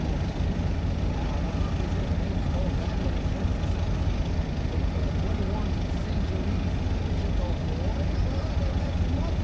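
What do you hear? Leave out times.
Steady low engine rumble without change, with faint distant voices over it.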